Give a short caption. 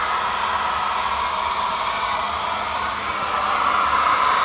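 Handheld hair dryer running on its highest hot setting, blowing hot air over plastic window insulation film to heat-shrink it tight.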